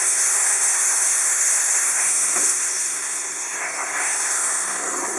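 Steam wand of a homemade dual-boiler espresso machine blowing steam into the open air: a loud, steady hiss that eases a little about three seconds in.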